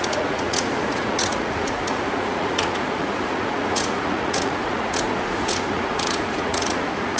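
Irregular sharp mechanical clicks, some coming in quick clusters of two or three, over a steady even hiss.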